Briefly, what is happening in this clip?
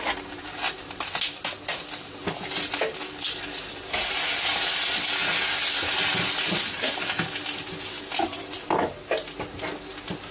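Food sizzling and frying in a pan while it is stirred, with many clicks, scrapes and clinks of a utensil against the pan.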